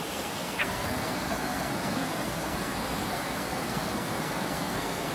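Steady rush of a fast mountain stream cascading over rocks, with one short high sound about half a second in.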